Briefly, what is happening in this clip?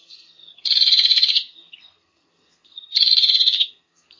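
Prenjak lumut (tailorbird) lure call.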